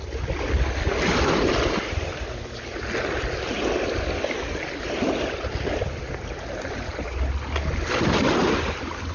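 Small waves lapping and washing onto a sandy shore, with two louder washes, about a second in and near the end. Wind rumbles on the microphone underneath.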